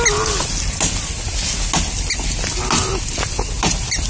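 A toddler's footsteps crunching on dry leaves and gravel, about one step a second, with a few short, high chirps in between.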